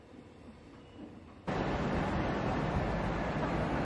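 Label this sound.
traffic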